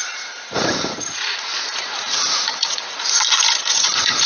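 A person breathing hard, with one heavy breath about a second in. In the last two seconds come light metallic clinks and jangles, like keys.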